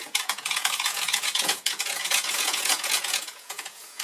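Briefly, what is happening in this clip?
Wire whisk beating soap batter in a plastic jug.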